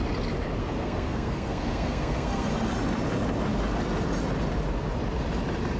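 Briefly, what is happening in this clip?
Freight train cars (boxcars, covered hoppers and tank cars) rolling past close by on the rails: a loud, steady sound of wheels on track.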